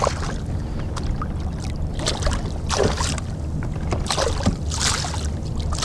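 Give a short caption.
Water splashing as a small hooked fluke (summer flounder) thrashes at the surface beside a kayak while it is landed by hand: several brief splashes over a steady low rumble.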